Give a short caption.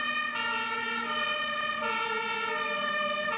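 German two-tone emergency sirens (Martinshorn) on fire department vehicles. Several sound at once and out of step with one another as the apparatus respond.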